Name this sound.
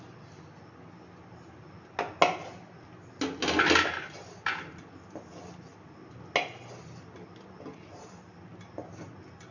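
pots and pans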